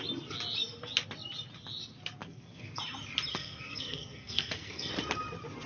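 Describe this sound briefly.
Birds chirping and calling, in short repeated notes.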